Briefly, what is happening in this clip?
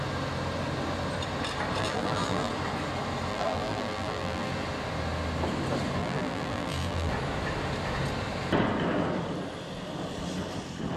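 Diesel engines of tracked demolition excavators running steadily, with scattered knocks and clattering of masonry and roof debris as the machines break up a building.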